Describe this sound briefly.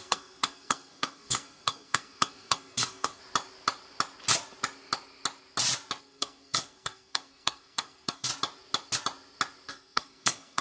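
GE B23-7 diesel locomotive moving slowly past close by, with a steady low engine hum and a faint high whine.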